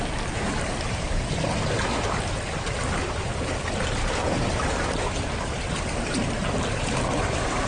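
Sea water lapping and trickling steadily, with a few faint small clicks.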